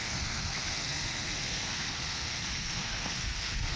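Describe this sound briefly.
Waterfall splashing down a rock face into a shallow pool: a steady hiss of falling water.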